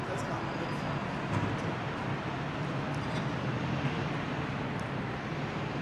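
Steady low rumble of motor vehicles, with a few faint high ticks.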